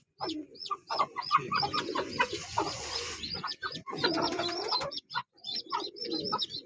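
Aseel chick peeping rapidly, about three to four high peeps a second, with a hen clucking low beside it as the chick is put in with her.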